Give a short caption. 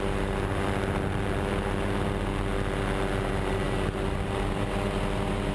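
Helicopter in flight, heard from aboard: a steady engine and rotor drone with several held tones.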